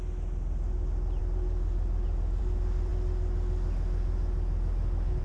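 McKinna 65 motor yacht underway: a steady, deep engine drone with a constant hum over it, mixed with wind on the microphone and water rushing past the hull.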